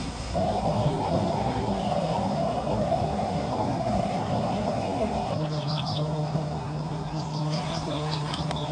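Black grouse bubbling in a continuous low murmur, starting abruptly about half a second in and stopping about 5.5 s in. After that a steady low hum remains, with small songbirds singing short runs of quick repeated high notes.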